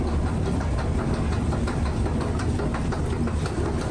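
Steady low mechanical rumble of an escalator and station machinery running, with scattered light clicks and taps over it.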